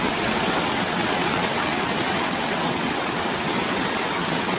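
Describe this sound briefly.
Koshi River in flood at danger level, its muddy water rushing in a steady, unbroken roar of flowing water.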